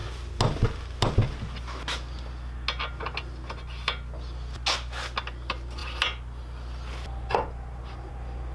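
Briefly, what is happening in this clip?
Knocks and metallic clinks of small-engine assembly on a workbench: a rubber mallet tapping the piston into the cylinder, and metal engine parts being handled and set down, over a steady low hum.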